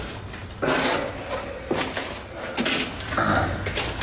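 Several short scraping scuffs, about one a second, with a man's short grunt near the end.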